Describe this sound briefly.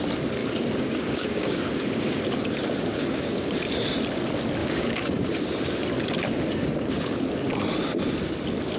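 Wind buffeting the microphone and choppy water slapping against a small boat's hull, with a few scattered knocks.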